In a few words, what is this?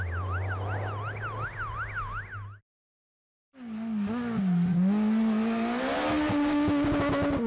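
rally car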